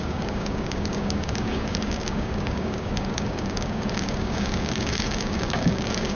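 Coffee with a powdered flavour mix stirred in, crackling faintly: a steady scatter of tiny pops from the cup. Near the end a spoon moves in the cup with a couple of slightly louder clicks.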